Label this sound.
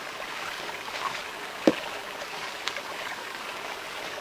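footsteps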